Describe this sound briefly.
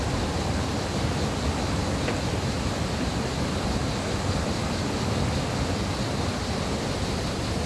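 Steady rush of water from the canyon's waterfalls and mountain stream, an even noise that holds at one level throughout.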